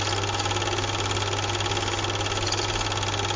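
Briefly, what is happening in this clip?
A steady mechanical hum with several constant tones, running evenly and unchanging at a constant level.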